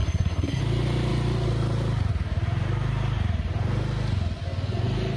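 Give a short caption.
Motor scooter engine pulling away and riding off.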